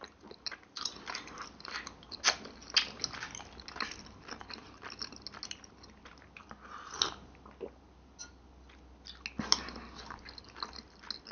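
Close-miked, faint mouth sounds of chewing soft, chewy Korean rice cakes (tteokbokki) in thick spicy sauce: irregular wet clicks and smacks, with a quieter gap about eight seconds in.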